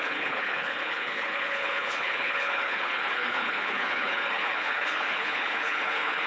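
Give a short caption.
Model intermodal train of double-stack container cars rolling along the track, a steady whirring, rattling run of wheels on rail.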